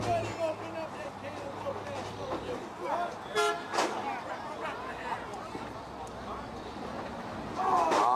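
A short, high car-horn toot about halfway through, followed at once by a sharp knock, over the steady chatter of an outdoor crowd.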